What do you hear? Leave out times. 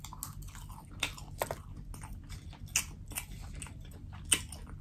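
Close-miked chewing of fried potatoes and roasted chicken: irregular crunchy bites and sharp wet mouth clicks over a low steady hum.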